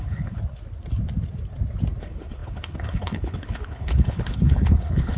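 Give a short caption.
Hoofbeats of several horses trotting and galloping on muddy ground.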